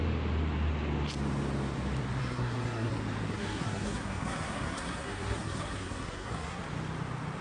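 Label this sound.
road traffic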